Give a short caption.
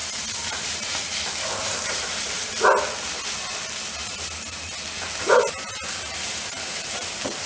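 Chopped onions sizzling in a little oil in a nonstick kadai while they are stirred with a silicone spatula, frying down until soft and pink. About seven short, sharp sounds at irregular intervals stand out above the steady sizzle, with a few faint clicks.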